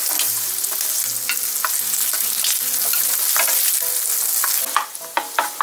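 Butter sizzling in a frying pan with minced garlic, green chili and carrot, while a wooden spatula stirs and taps against the pan. The sizzle drops off about four and a half seconds in, leaving separate sharp spatula taps.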